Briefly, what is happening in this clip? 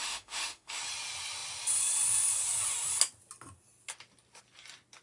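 Hand-held power drill running a small bit through a badly printed hole in a 3D-printed plastic winch spool, opening it out to 3 mm. The drill gives several short trigger pulses.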